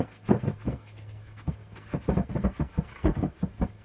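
A cloth rubbing and scrubbing over the machined surface of an aluminium Toyota 3VZ-E cylinder head in quick, irregular strokes, about three or four a second, as the head is wiped clean.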